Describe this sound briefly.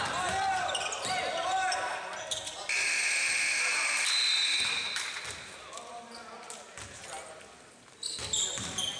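Indoor basketball game: the ball bouncing on the hardwood court and players' voices calling out, echoing in a large gym.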